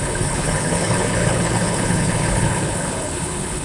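A vehicle engine idling steadily, with a constant high-pitched insect drone over it.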